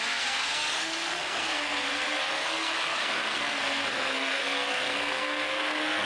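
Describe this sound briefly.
Drag-race cars launching off the line and accelerating hard down the strip.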